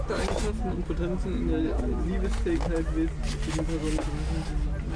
Tempelhofer Park, Berlin, Deutschland - temporary library in an old phone booth
a temporary library installation in an old phone booth, a man reads from a strange book about the human character.
(Sony PCM D50, DPA4060)
8 November 2014, 15:55